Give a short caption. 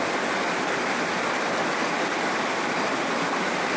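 Steady rushing of a shallow river flowing over rocks.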